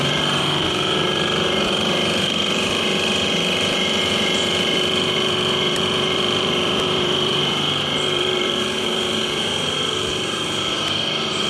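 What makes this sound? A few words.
carpet cleaner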